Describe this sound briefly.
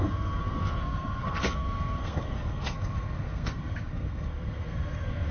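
Steady cabin noise of an Airbus A350 airliner: a low rumble with a constant hum.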